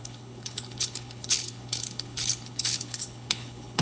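Light, scattered clicks and taps of small metal carburetor parts being handled as a new float needle seat and gasket are fitted into an SU HS4 float chamber lid.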